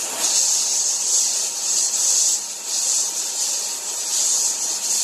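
Sandblast gun in a blast cabinet blasting abrasive onto a small Meccano metal wheel, stripping old red paint and rust: a steady high hiss that wavers a little in loudness.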